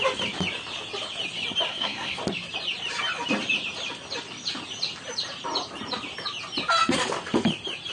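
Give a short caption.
A flock of chickens clucking and calling, with a constant chatter of many short, high-pitched calls over occasional lower clucks.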